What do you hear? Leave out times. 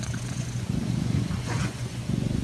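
Domestic cat purring faintly.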